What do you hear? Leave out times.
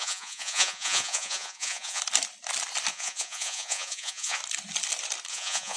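Clear plastic bags of soldering-kit parts crinkling as they are handled, in stretches broken by short pauses, with a few sharper knocks.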